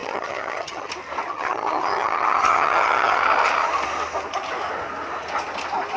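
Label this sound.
chicken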